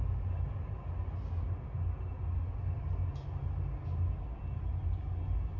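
Steady low rumble inside a cabin of the Stoosbahn funicular as it runs along its steep track, with one brief click about three seconds in.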